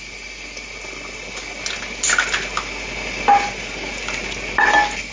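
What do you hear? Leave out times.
Wooden spatula scraping a thick beet and tomato dressing out of a frying pan into a steel pot of broth, with a few sharp metallic knocks of pan and spatula against the pot that ring briefly.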